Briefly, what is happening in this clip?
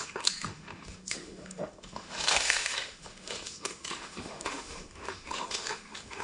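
Close-miked eating of a toasted breakfast sandwich: steady chewing and crunching.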